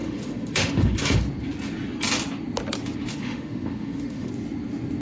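Handling noises: a few soft knocks and rustles as a rubber slide sandal with a marabou feather boa glued to its strap is moved and set down on a tabletop, over a faint steady room hum.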